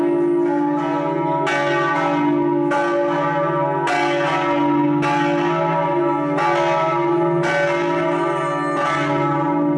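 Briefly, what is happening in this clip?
The bronze bells of St Mark's Campanile, Venice, rung together in full swing (a slancio), each clapper flying against the swinging bell.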